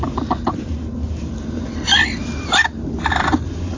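A domestic hen sitting on the nest clucks in a quick run of short notes, then gives two sharp squawks about two seconds in, the second the loudest. A rustle of hay as a hand works in the nesting box follows shortly after.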